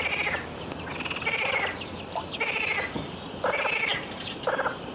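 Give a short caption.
Pond frogs calling.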